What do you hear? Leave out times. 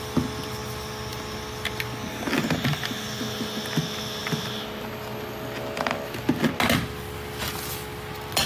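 Plastic clicks and knocks as AA batteries are fitted into a Konquest KBP-2704A blood pressure monitor and the unit and cuff are handled, over a steady low hum.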